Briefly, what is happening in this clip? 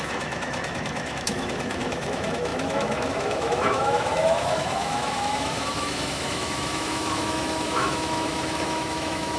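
Sewing machine running with a steady mechanical whir.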